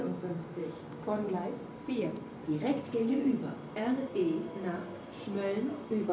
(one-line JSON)
{"title": "Weimar, Weimar, Germany - Weimar train station ambience with skater", "date": "2020-07-22 16:45:00", "description": "smooth sound of train approaching, emerging and evolving skate textures, voice and spatial transition.\nRecording gear: Zoom F4 Field Recorder, LOM MikroUsi Pro.", "latitude": "50.99", "longitude": "11.33", "altitude": "239", "timezone": "Europe/Berlin"}